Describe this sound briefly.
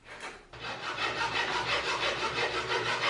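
Hacksaw cutting a timber strip held in a wooden mitre box.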